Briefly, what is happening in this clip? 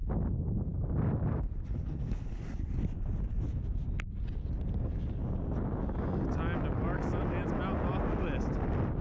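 Wind buffeting the microphone on an exposed mountain summit.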